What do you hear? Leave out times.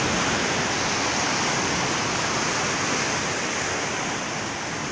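Surf breaking and washing up a sandy beach.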